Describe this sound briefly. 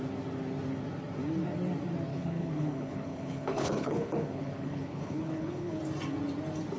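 Metal cookware clanking and clinking: a pot lid and utensils knocking against a large cooking pot on a gas stove.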